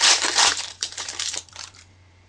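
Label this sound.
card pack wrapper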